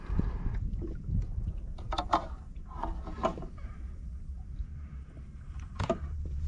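A hooked bass splashing at the water's surface right beside a paddleboard as it is landed, several sharp splashes and knocks over a steady low rumble of wind on the microphone.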